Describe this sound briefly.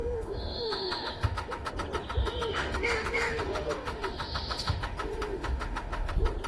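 Garden birds calling.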